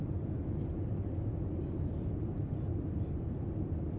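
Steady cabin noise of a Boeing 787 airliner in cruise flight: a constant low rumble of engines and airflow, heard from an economy seat.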